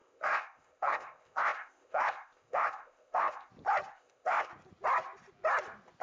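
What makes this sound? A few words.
dog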